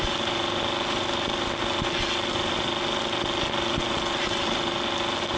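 Steady mechanical running noise with a constant hum, broken by several short dull thumps, two pairs of them about half a second apart.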